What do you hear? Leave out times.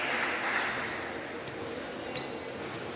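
Sneakers squeaking on a hardwood gym floor.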